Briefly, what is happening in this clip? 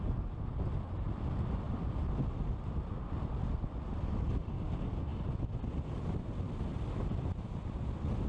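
Wind buffeting the microphone of a camera mounted outside a moving car: a loud, steady rushing noise, heaviest in the low range.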